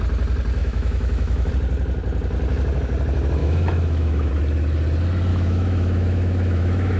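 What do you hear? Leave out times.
Can-Am Outlander 1000 ATV's V-twin engine running while the quad sits stuck in deep mud.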